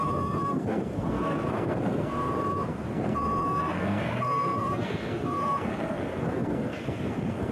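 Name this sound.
backup alarm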